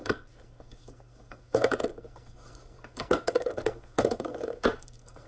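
Lead wire being sheared into slug cores in a hand-lever core cutter with .210 bushings. It gives a series of sharp metallic clacks, about one a second, as the lever is swung to cut off each piece.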